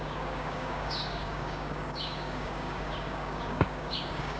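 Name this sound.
chirping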